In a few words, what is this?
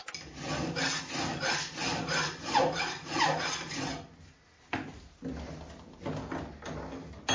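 hand file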